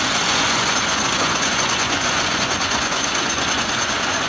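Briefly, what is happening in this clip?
Wooden roller coaster train climbing the lift hill.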